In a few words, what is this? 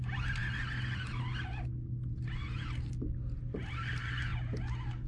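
fishing reel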